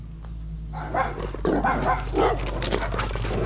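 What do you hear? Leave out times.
Large dogs barking.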